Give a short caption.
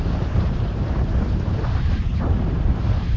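Wind rushing over an action camera's microphone during a paraglider flight: a loud, steady low rumble that swells and eases with the gusts.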